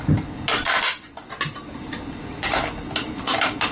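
AA batteries being fitted into a Spektrum STX2 radio transmitter's plastic battery compartment: a run of irregular light clicks and taps as the cells are handled and pressed into place.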